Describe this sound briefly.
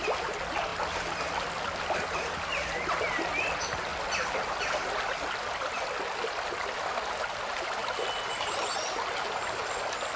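Steady running-water noise, as of a stream, with faint short high chirps scattered through it.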